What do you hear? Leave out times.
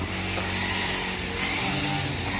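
A motor vehicle's engine running steadily, a low even hum, over a constant street background noise.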